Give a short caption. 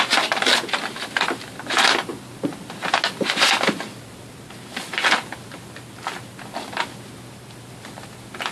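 Paper rustling and crinkling as a ferret scrabbles over loose sheets on a desk, in short irregular bursts with quiet gaps between them.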